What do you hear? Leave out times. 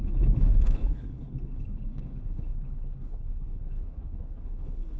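Emergency vehicle siren wailing in two slow rises and falls.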